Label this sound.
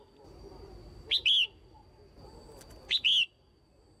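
bulbul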